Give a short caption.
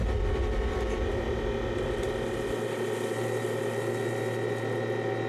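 Case backhoe running steadily, its engine a constant hum with steady whining tones.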